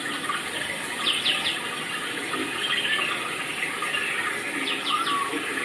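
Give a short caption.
Steady rushing background noise like running water.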